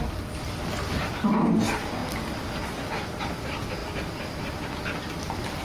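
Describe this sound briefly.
Two small dogs play-wrestling close up: soft panting and fur rustling.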